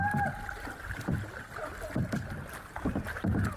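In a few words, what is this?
canoe paddle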